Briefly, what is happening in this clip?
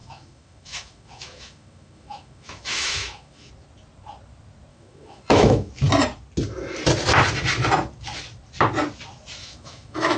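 An onion being cut with a chef's knife on a bamboo cutting board and peeled by hand. Scattered sharp knocks of the blade on the wood come through.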